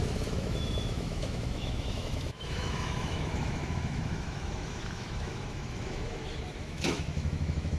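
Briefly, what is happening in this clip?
Street traffic: motorcycle and scooter engines running and passing.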